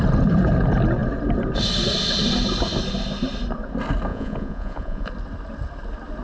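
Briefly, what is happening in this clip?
Scuba diver breathing through a regulator underwater: a hiss on each of three inhalations, with rumbling exhaust bubbles between them.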